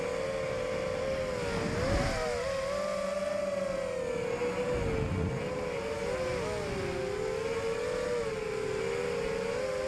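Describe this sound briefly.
Whine of a racing quadcopter's four Quanum 2204 2300KV brushless motors spinning KingKong 5040 three-blade props, heard from the onboard camera.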